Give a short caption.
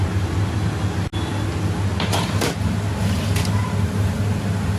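A steady, slightly pulsing low mechanical hum.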